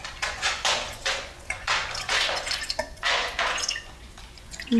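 Water poured from a plastic water bottle into a glass bottle half full of vegetable oil, splashing and gurgling in uneven gulps. Near the end a short hum from a woman's voice begins.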